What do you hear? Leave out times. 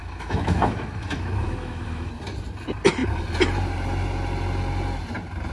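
JCB 3DX backhoe loader's diesel engine running steadily under load as the backhoe arm works, with scattered sharp knocks and clanks from the bucket and boom.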